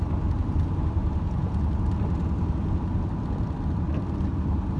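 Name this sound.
freight train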